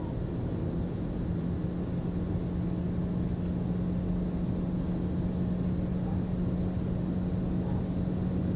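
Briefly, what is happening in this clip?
In-cabin sound of a 2022 Renault Arkana TCe 140 accelerating near its top speed of about 200 km/h: the 1.3-litre turbocharged four-cylinder engine drones at a steady pitch over heavy wind and tyre noise.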